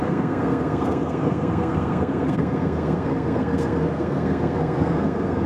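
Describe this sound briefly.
Steady jet airliner cabin noise in flight: the even drone of the engines and rushing air, with a few steady hum tones running through it.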